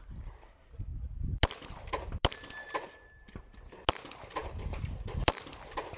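A handgun firing at a practical pistol match: four sharp shots at uneven intervals, the first about one and a half seconds in and the last about a second before the end.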